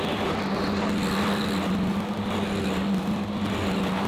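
John Deere 1025R compact tractor's three-cylinder diesel running steadily at working speed while it mows and collects leaves with a PTO-driven bagger; a constant drone.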